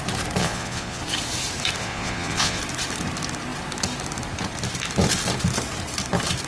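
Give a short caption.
A sheet of origami paper being folded and creased by hand: irregular crisp crackles and crinkles, with a few sharper clicks, over a steady hiss.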